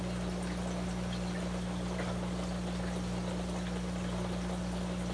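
Aquarium filter running: a faint, steady low hum with a light trickle of water.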